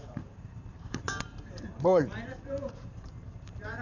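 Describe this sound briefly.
Players calling and shouting across a cricket net.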